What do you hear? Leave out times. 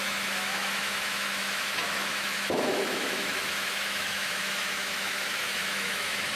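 FIMAKSAN Fi.120/HDG vertical band saw cutting through a log on the sawmill carriage, over a steady machine hum.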